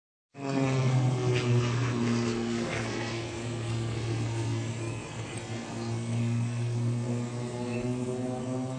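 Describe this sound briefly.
Small propeller plane's piston engine droning steadily overhead, its pitch rising and falling gently as the plane manoeuvres.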